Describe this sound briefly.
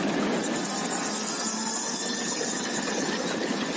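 Motorcycle engine running at road speed, largely covered by a steady hiss of wind and road noise on the low-mounted camera's microphone.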